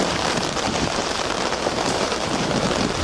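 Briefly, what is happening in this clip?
Heavy rain pouring down in a storm.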